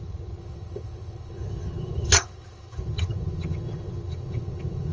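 A Nikon DSLR's shutter and mirror close with one sharp click about two seconds in, ending a five-second exposure. Under it runs a low, steady hum.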